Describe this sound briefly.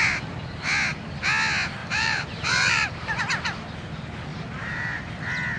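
A crow cawing.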